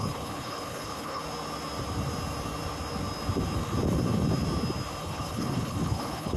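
Cirrus SF-50 Vision Jet's Williams FJ33 turbofan being dry motored: spun on its starter with no fuel, a steady turbine whine and rush of air, with a rougher low rumble swelling from about two seconds in. This is the fresh-water compressor rinse, with water being sprayed into the intake while the engine turns.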